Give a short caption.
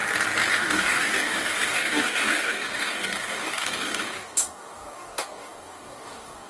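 Model railway locomotive running along the track.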